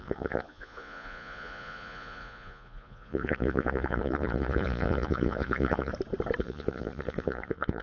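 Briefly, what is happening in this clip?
Scuba regulator breathing underwater: a burst of exhaled bubbles rushing and crackling.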